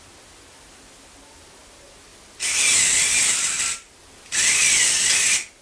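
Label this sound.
toy motor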